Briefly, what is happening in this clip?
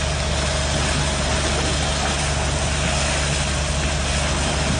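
Concrete pump truck's diesel engine running steadily while it pumps concrete through the boom hose, with a thin steady tone over the low rumble.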